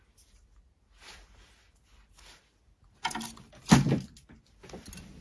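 Handling noise of a woven nylon paracord collar being squeezed and worked in the fingers: soft rustles, then two louder knocks about two and a half and three and a half seconds in, the second the loudest.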